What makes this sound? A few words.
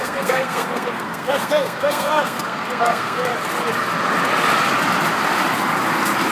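traffic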